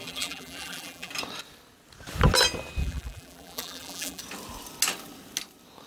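Metal tongs clinking and clattering as a seared salmon fillet is lifted off the grill tray and set on a plate: a clank at the start, the loudest clatter about two and a half seconds in, then a few lighter clicks of the tongs on the cutting board.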